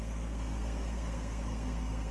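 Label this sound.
boat engine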